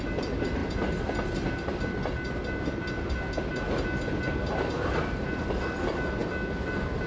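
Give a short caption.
Freight train rolling through a railroad crossing, its wheels clattering over the rails, while the crossing's warning bells ring steadily the whole time.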